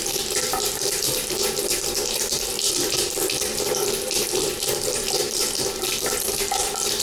Ametisthorst, Den Haag, Nederland - Running watertab
Recorder with a Philips Voice Tracer DVT7500